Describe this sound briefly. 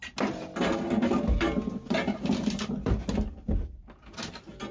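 Handling noises from a diesel heater being test-fitted: its flexible metal exhaust and intake pipes scrape and rattle as they are fed down a hole in the floor, and the heater's casing knocks and slides as it is set in place.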